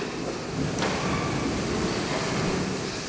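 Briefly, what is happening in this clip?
A congregation and clergy getting to their feet in a church.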